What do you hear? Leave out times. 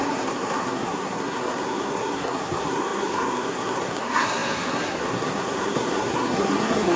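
Steady city street traffic noise, with two heavy vehicles passing by, one after the other.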